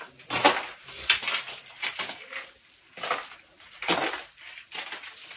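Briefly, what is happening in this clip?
Footsteps crunching on a gritty, rubble-strewn stone floor, an irregular run of short scuffs and crunches.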